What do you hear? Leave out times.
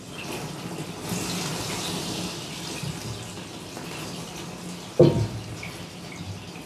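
Small open fire burning on a tray with a steady hiss.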